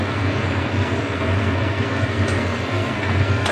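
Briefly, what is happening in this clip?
A metal spoon clinking and scraping against a steel bowl a few times as raw pork and potato pieces are pushed out of it into a pressure cooker, over a steady hum and hiss.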